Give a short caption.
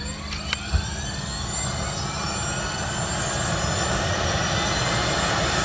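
Airbus H145 rescue helicopter starting its twin turboshaft engines.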